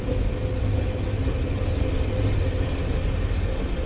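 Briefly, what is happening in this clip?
Appenzeller Bahnen rack train running, heard from inside the car: a steady low rumble with an even hum from the drive.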